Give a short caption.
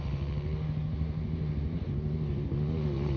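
Dirt bike engines: a trail motorcycle running close by while another climbs the dirt track.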